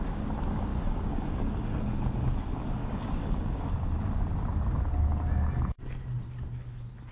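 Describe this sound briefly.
Outdoor ambience recorded on the move.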